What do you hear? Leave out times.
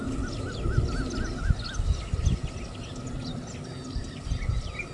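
Several birds chirping and calling over a low background rumble.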